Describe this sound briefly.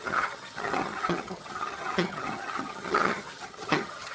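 Battery-powered cat toy whirring as its wand darts around under a nylon cover, giving an irregular patter of rustles and clicks.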